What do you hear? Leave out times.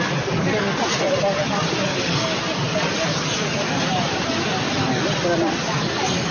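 Indistinct background chatter of voices over a steady outdoor hiss.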